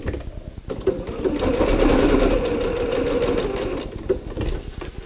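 Domestic sewing machine stitching in one short run of about three seconds, sewing a small loop of elastic onto the corner of a fabric panel. A few sharp clicks come just before and after the run.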